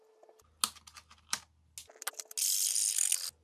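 Metal parts clicking and rattling in a series of sharp clicks, then a loud burst of rushing noise lasting about a second, starting about two and a half seconds in.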